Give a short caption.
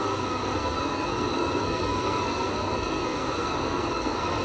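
Steady hiss of a gas burner running low, with faint steady tones in it and no change in level.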